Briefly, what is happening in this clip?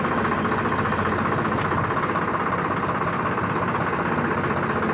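Engine of a mini backhoe running steadily while its hydraulic boom and bucket are worked to dig soil.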